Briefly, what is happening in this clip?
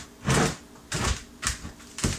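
Heavy enamelled cast iron kitchen sink knocking and scraping against the countertop as it is lowered and set into the cutout.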